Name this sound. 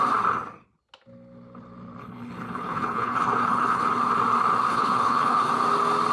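blender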